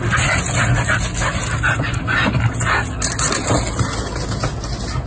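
Shiba Inu panting in quick, repeated breaths.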